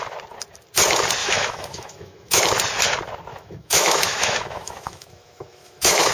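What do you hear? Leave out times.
A Sig P228 9mm pistol fired in slow, deliberate single shots.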